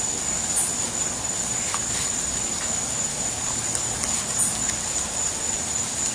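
A raccoon eating peanuts off the patio floor, with a few faint clicks as it picks them up and chews. A steady high-pitched trill runs throughout, over an even hiss.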